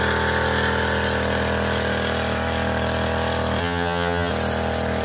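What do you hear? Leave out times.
Small engine of a knapsack power sprayer running steadily while it pumps spray through the lance, its pitch wavering slightly now and then.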